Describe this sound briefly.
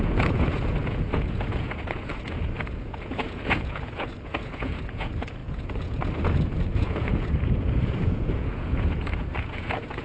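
Wind buffeting the microphone while a mountain bike rolls down a rocky trail, with frequent clicks and knocks from the bike clattering over rock and gravel. The wind rumble swells and eases as speed changes.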